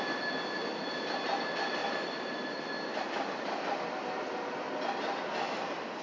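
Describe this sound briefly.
Freight cars of a Union Pacific manifest train rolling past, wheels clacking rhythmically over the rail joints.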